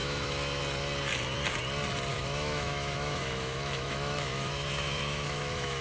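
Backpack brush cutter's small petrol engine running at high speed while cutting grass and weeds, its pitch dipping and recovering slightly as the cutting head meets the growth.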